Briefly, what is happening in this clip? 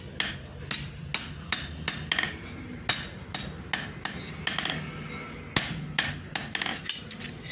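Hand hammer striking iron held in tongs on an anvil, a blacksmith forging a tool.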